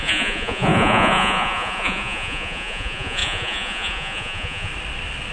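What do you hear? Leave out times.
Metal parts of a rotary tablet press clinking as its tooling is fitted by hand: a few light clicks.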